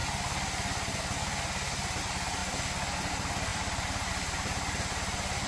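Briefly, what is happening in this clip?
Large band sawmill running steadily as its blade saws teak wood on the carriage, a continuous loud machine drone.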